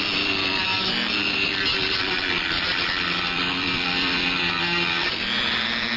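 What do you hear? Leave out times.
Dremel Model 285 rotary tool running at its low speed, a half-inch 60-grit sanding band on a drum grinding black paint off a metal panel's hinge. A steady motor whine whose lower pitch wavers as the band bears on the metal.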